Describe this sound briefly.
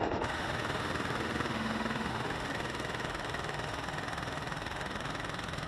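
Single-cylinder diesel engines of two-wheel walking tractors running under load as they haul loaded trailers through deep mud, with a rapid, even beat. The engine sound changes abruptly a few times where different shots are cut together.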